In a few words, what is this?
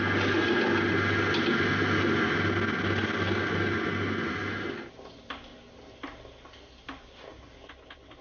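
hand drill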